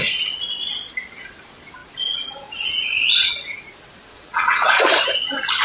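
Steady high-pitched drone of forest insects, with a few short bird chirps about one and a half to two and a half seconds in and a couple of short knocks near the end.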